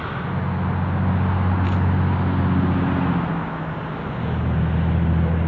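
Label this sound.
diesel locomotive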